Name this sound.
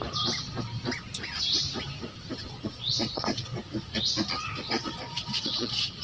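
bird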